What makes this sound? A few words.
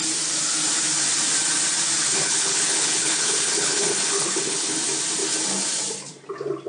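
water tap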